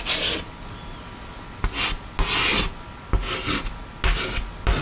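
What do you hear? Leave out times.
Writing on paper close to the microphone: irregular scratchy strokes with occasional sharp taps.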